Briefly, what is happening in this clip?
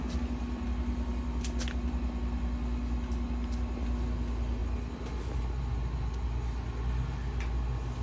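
A motor vehicle's engine running as a steady low rumble with a constant hum, with a few faint clicks.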